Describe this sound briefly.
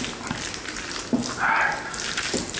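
Fork stirring and lifting sauce-coated noodles on a plate: faint wet crackling with a few light clicks of the fork.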